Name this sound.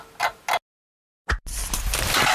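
clock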